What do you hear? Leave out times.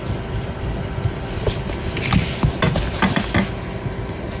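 Small plastic parts being handled and fitted together by hand.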